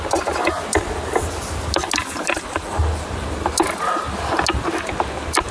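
Ratchet strap being tightened to pull two timber wall frames together: about a dozen sharp clicks at uneven intervals from the ratchet.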